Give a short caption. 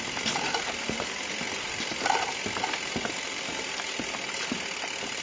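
Bicycle rolling along a street, with a steady rolling and rattling noise. Sharp knocks come as it goes over bumps.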